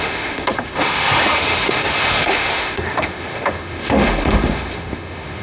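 A large frame of pressure-treated lumber being walked upright through dry straw, rustling with small knocks of wood, then tipped over to land flat on the ground with two heavy thuds about four seconds in.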